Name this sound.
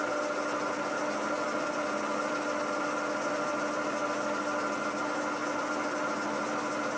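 milling machine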